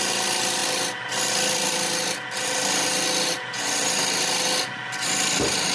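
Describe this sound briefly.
Wood lathe running with a turning tool cutting into a large spinning wooden blank: a rough, steady scraping over the lathe's steady hum. The cut breaks off for a moment again and again as the tool leaves the wood.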